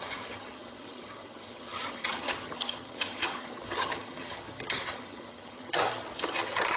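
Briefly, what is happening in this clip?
Light clicks and taps of small metal parts being handled, as knurled balls are screwed by hand onto the threaded studs of a lamp-shade bracket.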